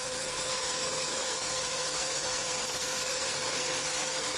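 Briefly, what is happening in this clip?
Iscar EFSI solid-carbide endmill slot milling metal on a machining centre: a loud, steady cutting hiss over a constant spindle hum.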